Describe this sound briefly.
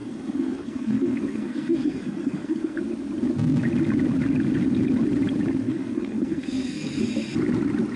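A scuba diver's regulator breathing, heard underwater through the camera housing.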